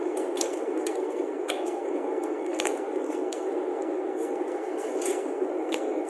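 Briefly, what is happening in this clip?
Close-miked wet eating sounds as crab is eaten by hand: squishing, sucking and smacking at the meat in the shell, with scattered sharp clicks of shell, over a steady background noise.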